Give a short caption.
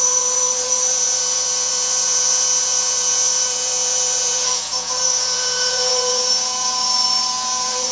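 CNC mill cutting aluminium plate with a quarter-inch two-flute carbide end mill at about 15,000 rpm: a steady high-pitched machining whine.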